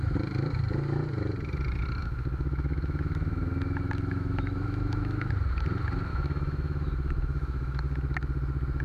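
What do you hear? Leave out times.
Suzuki GS500's air-cooled parallel-twin engine riding in traffic.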